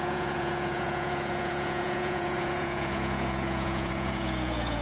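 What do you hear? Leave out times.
Diesel engine of a Romanian-made tractor running steadily while driving a corn forage chopper.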